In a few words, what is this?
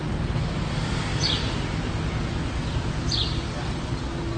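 bird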